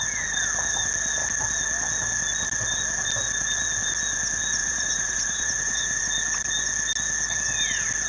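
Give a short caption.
Night ambience of steady, high-pitched insect trilling, with many short whistled calls that slide down in pitch.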